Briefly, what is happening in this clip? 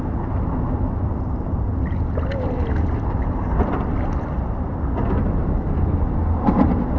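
Steady low rumble under scattered soft knocks and small splashes of water around a kayak.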